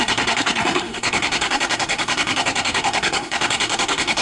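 Spirit box sweeping through radio stations: rapid chopping static at about ten pulses a second, with short breaks about a second in and again about three and a half seconds in.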